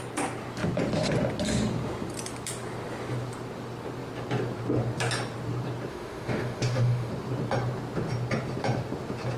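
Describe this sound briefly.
M6 screws and small metal parts handled and fitted by hand into an aluminium extrusion frame: scattered, irregular light clicks and taps.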